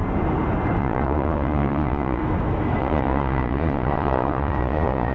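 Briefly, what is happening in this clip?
Jet noise from an Airbus A321-231's two IAE V2500 turbofans on final approach: a steady rumble with a held high whine.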